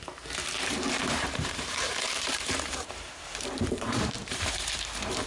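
Plastic bubble wrap around a stack of books crinkling and rustling as it is cut and pulled up out of a cardboard box, with a few sharper knocks.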